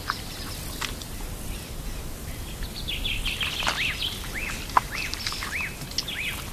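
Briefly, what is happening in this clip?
Wild birds calling in the bush.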